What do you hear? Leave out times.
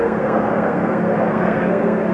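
Steady hubbub of indistinct voices from an arena crowd at a boxing match, over a constant low hum.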